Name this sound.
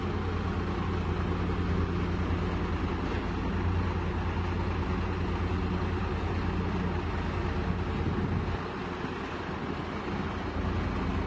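diesel engine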